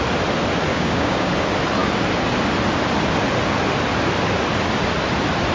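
Steady, even rushing noise of the Iguazu Falls, with no break or change.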